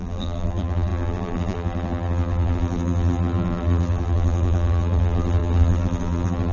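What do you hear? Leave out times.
Scania Omnicity single-deck bus heard from inside the passenger saloon.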